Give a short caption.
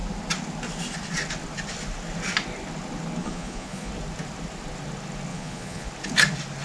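Sporadic light clicks, taps and small rattles from hands and a screwdriver working on a Sinclair QL's plastic case and circuit board as the board's retaining screws are undone, over a faint steady room hum.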